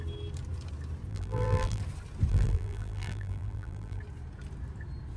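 Road and engine rumble inside a moving 2024 Hyundai Creta. About one and a half seconds in, a car horn sounds briefly. Just after it comes a loud low thump.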